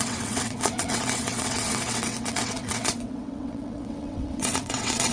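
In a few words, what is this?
welder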